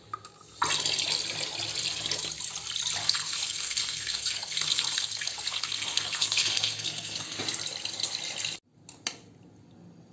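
Kitchen tap running water onto boiled elephant foot yam and potatoes in a steel strainer over a steel sink, cooling them after boiling. The water rush starts about half a second in and cuts off abruptly near the end.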